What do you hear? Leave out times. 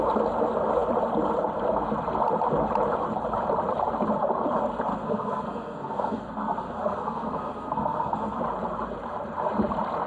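Water rushing and splashing along the hull of a Sigma 8 metre sailing yacht under way, a steady, unbroken wash.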